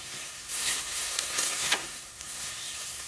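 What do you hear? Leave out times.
Plastic bubble wrap rustling and crinkling in irregular bursts as it is pulled out of a cardboard box and unwrapped by hand.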